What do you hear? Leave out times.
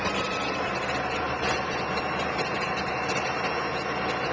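Freight locomotive's diesel engine running steadily.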